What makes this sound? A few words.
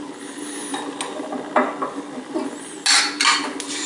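portafilter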